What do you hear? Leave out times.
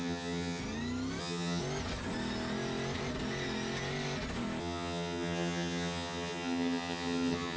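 Twin-turbo, manual-swapped Crown Victoria under hard acceleration: the engine pitch climbs and drops back several times as it goes through the gears.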